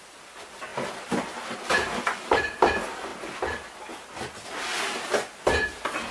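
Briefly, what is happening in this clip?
A large cardboard cabinet being lifted, turned and set down on a wooden table: cardboard rubbing and sliding, several knocks, and a few short squeaks.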